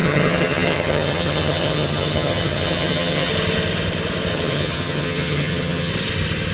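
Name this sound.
lawn mower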